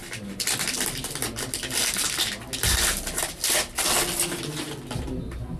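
Foil trading-card pack wrapper of a 2020 Panini Gold Standard pack crinkling and tearing open by hand, in a run of crackly bursts that is loudest about three and a half seconds in and dies down near the end.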